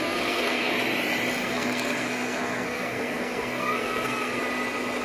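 Roidmi Eve Plus robot vacuum cleaning a carpet, its suction motor running with a steady hum.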